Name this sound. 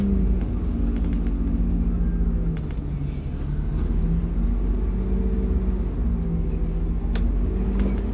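bus engine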